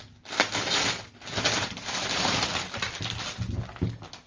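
Cloth of a folded suit set rustling as it is handled and unfolded on a table, in irregular bursts, with a sharp knock about half a second before the end.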